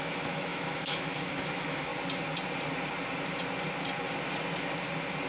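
Light metallic clinks of bolts and washers being handled and started by hand into the camshaft timing gear of a Chrysler 383 big-block, with one sharper click about a second in, over a steady background hum.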